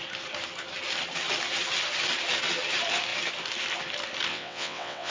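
Thin clear plastic bags rustling and crinkling as hands twist and tie a filled bag of vegetables shut, busiest in the middle.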